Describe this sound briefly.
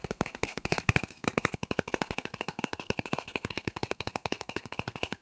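Fingers tapping rapidly on a green plastic gift card held close to a microphone.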